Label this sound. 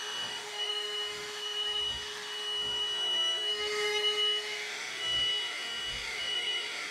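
vacuum cleaner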